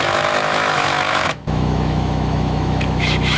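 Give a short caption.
Cordless drill driving screws into a wooden board at the base of a chicken coop. It runs in two stretches.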